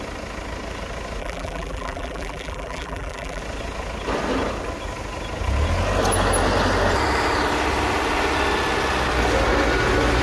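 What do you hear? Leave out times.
Diesel engine of a Hyundai dump truck running as its raised bed empties soil.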